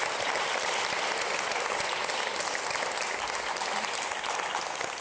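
Audience applauding, a dense, steady clapping from many hands.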